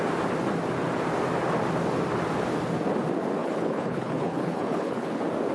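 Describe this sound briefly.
Steady rush of water and wind buffeting the microphone aboard a moving chase boat, with a low engine hum underneath.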